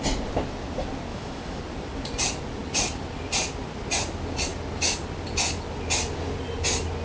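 Aerosol can of Rust-Oleum camouflage spray paint giving about ten short hissing bursts, roughly two a second, starting about two and a half seconds in.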